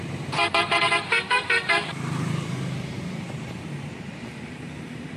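Truck horn blown in a quick run of about eight short toots at shifting pitches, lasting about a second and a half, over the low steady hum of a diesel lorry engine as the lorry pulls away.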